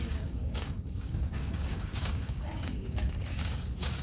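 Light rustling and crinkling from hands handling crinkly material, a few brief rustles over a low steady rumble.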